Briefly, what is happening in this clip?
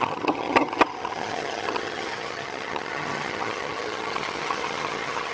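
Steady road and wind noise from a bicycle riding through slow city traffic.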